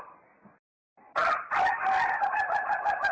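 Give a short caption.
Chicken calls.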